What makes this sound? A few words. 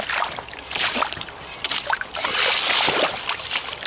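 wading footsteps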